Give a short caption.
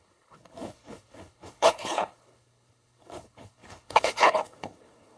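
Serrated bread knife sawing through a crusty sourdough loaf, the crust rasping and scraping in short, irregular strokes as the bread is cut into cubes.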